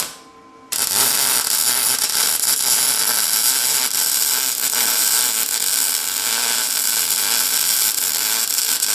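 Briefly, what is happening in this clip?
MIG welding arc on steel tube, crackling steadily.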